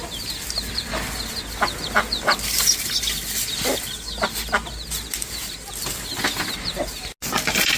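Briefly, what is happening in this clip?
Chickens clucking, with quick high chirps repeating throughout and scattered sharp clicks and knocks.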